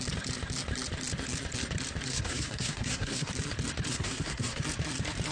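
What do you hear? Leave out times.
1949 Daikin Type 2KH 2 hp single-cylinder spark-ignition oil (kerosene) engine running steadily, its exhaust beating fast and evenly.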